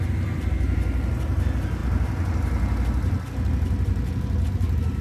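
Side-by-side UTV engine running steadily while riding along a trail, heard from aboard as a loud low rumble, dipping briefly a little before three and a half seconds in.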